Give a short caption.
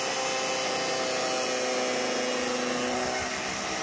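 Electric angle grinder with an abrasive disc cutting through a plastic tail-light housing. The motor's whine sinks and rises in pitch as the disc bites into the plastic and eases off, with a few brief let-ups.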